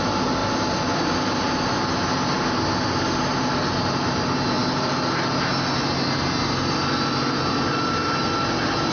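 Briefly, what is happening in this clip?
Wood-Mizer WM3500 thin-kerf headrig sawmill running with a steady mechanical drone and a few faint steady tones.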